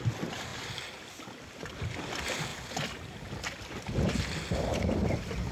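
Wind buffeting the microphone over sea noise aboard a wooden sailing raft, with scattered light clicks and knocks; the wind gusts louder about two-thirds of the way in.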